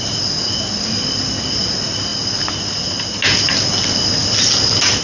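Crickets chirping in a steady, faint high trill. A few short clicks sound about three and a half and five seconds in.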